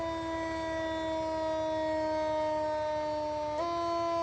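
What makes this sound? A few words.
siren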